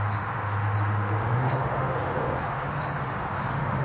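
Outdoor background: a steady low hum that steps up slightly in pitch about one and a half seconds in, with faint short high chirps repeating every half second or so.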